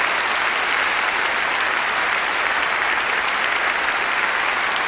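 A large audience applauding steadily: dense clapping from a packed auditorium.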